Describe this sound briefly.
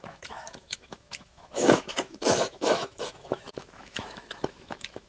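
A person slurping noodles and chewing, close-miked.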